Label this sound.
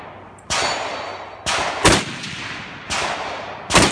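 rifle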